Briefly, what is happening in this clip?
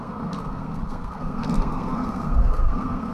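A hand-held propane torch runs steadily as its flame is played over chiles on a grill grate to blister them.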